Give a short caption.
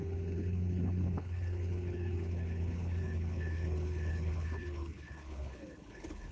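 Heavy diesel earthmoving machinery running, a bulldozer and dump trucks working.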